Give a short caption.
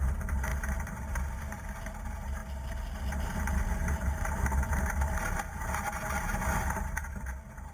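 Strong wind buffeting a deck-mounted camera's microphone, with water rushing and splashing along the hull of an Albin Express racing sailboat sailing hard in heavy wind.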